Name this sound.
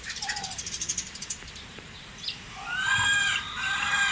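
animal calls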